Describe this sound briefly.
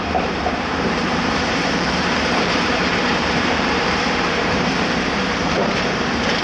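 Caterpillar demolition excavators working on concrete rubble: diesel engines and hydraulics running steadily, with concrete crunching and grinding.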